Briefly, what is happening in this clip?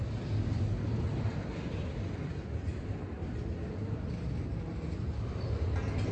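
Double-stack intermodal freight train rolling past: a steady low rumble of wheels and cars on the rails.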